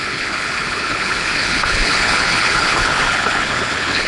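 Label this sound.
river rapids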